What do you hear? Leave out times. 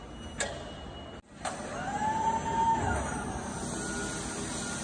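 Steady machine hum of an automated sheet-metal punching cell.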